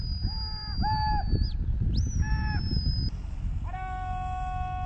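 A high whistle held, dropping away and then swooping up again, with several short honk-like toots beneath it; near the end a long, steady horn-like note. Wind rumbles on the microphone throughout.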